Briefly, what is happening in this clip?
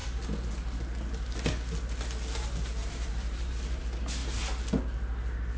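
Clear shrink-wrap being stripped off a sealed trading-card box and crumpled, with scattered clicks and knocks as the box is handled. A steady low hum runs underneath.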